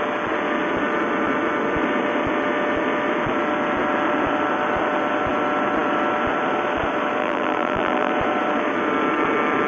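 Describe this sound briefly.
Single-cylinder two-stroke paramotor engine (Vittorazi Moster) running steadily at cruising power in flight, a constant drone.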